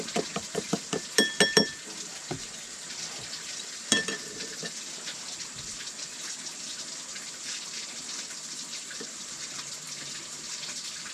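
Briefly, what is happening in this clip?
Food sizzling in a frying pan while a utensil stirs and scrapes through it.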